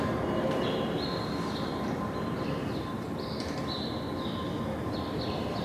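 A small bird chirping over and over in short, high notes that step up and down in pitch, over a steady background hiss.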